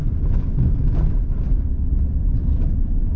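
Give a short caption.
A van driving, heard from inside the cabin: a steady low engine and road rumble, with a few short knocks scattered through it.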